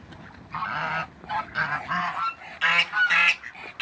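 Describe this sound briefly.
African geese honking loudly in a flock, long overlapping calls over one another.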